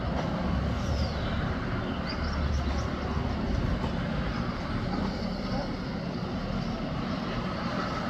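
A steady low rumble of background noise, with a couple of faint, high, falling bird whistles early on. About a second before the end, a bird starts a quick run of high, falling chirps, about three a second.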